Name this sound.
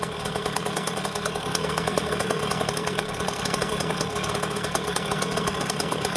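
dirt bike engine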